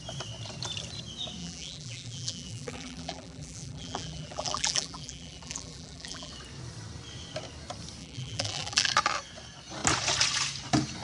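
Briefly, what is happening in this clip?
Ferric chloride etchant sloshing and washing back and forth in a plastic basin as it is rocked to etch copper circuit boards.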